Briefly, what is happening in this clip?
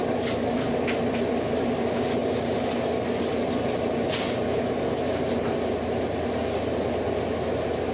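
Steady low background hum in a small room.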